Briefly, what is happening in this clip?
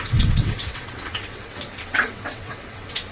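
Chopped garlic and ginger sizzling and crackling in hot oil in a kadhai over a high flame.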